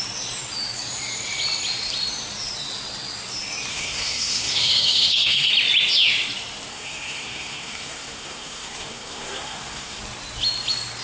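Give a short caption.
Outdoor animal calls.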